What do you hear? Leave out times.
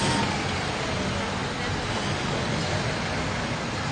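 Steady road noise of a vehicle motorcade, engines and tyres running on the road, with faint voices in the background.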